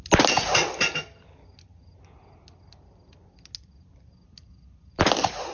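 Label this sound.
revolver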